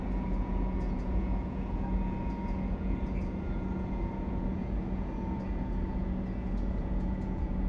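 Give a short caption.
Comeng electric multiple unit heard from inside the carriage while running: a steady rumble and hum with a motor whine that falls slowly in pitch as the train loses speed, and occasional faint clicks.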